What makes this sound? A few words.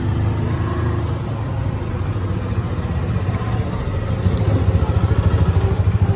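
vehicle engine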